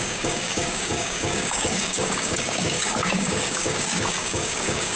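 Wet squelching of hands scrubbing raw red tilapia pieces with lime and salt in a plate, a quick repeated rubbing stroke, about four a second at first, with a few light clicks and taps in the second half.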